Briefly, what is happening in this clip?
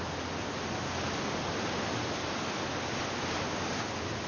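Sea surf breaking and washing among rocks along the shore, a loud, steady rush of water.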